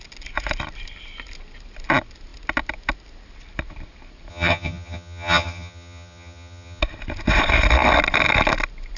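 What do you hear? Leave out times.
Wind buffeting a handheld action camera's microphone, with scattered knocks and rubs from the camera being handled, over a faint steady low hum.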